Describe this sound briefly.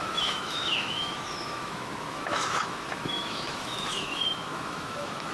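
Small birds chirping on and off over a steady rush of wind noise.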